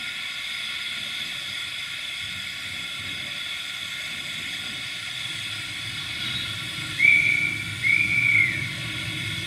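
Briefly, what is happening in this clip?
Narrow-gauge steam locomotive hissing steam at rest.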